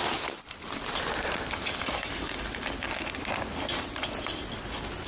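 Puppy eating dry kibble from a stainless steel bowl: a run of irregular small crunches and clicks.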